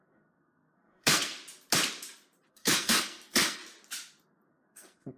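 Luger BB pistol firing about five shots in quick succession at a laptop, starting about a second in.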